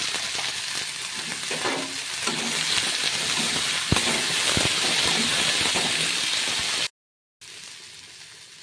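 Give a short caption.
Sliced bitter gourd sizzling in hot oil in a wok, with a few sharp taps of the metal spatula against the pan.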